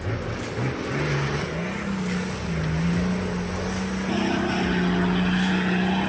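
Nissan Patrol 4WD engine revving under load as it drives through a mud hole, its pitch climbing and then held steady. Mud and water spray off the tyres, louder in the second half.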